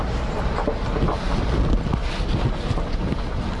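Jeep driving slowly on a gravel road, heard from inside the cab: a steady low engine and tyre rumble with light crunches from the gravel, and wind buffeting the microphone.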